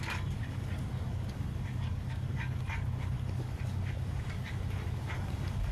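Several cats eating raw fish from a steel bowl: many quick, irregular wet chewing, smacking and licking clicks, over a steady low hum.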